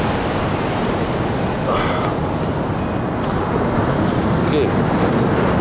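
Ocean surf washing steadily on the beach, with wind on the microphone, and a brief short sound about two seconds in.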